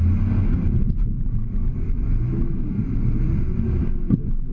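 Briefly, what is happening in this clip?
Toyota FJ40 Land Cruiser's engine working at crawling speed, revving up and falling back again and again as the truck climbs over rock ledges.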